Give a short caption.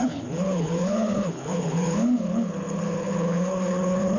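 FPV racing quadcopter's brushless motors and propellers whining.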